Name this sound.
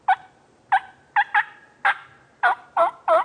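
turkey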